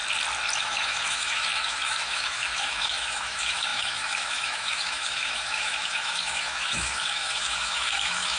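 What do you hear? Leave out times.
Water of a homemade tabletop waterfall fountain falling in many thin streams and splashing steadily into its basin.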